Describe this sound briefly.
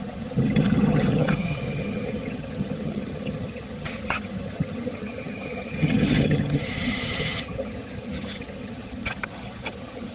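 Scuba diver breathing through a regulator underwater.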